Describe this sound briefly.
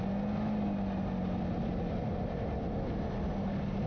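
ATV engine heard from the rider's seat while riding.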